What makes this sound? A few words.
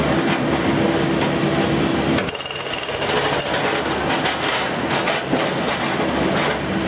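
hydraulic breaker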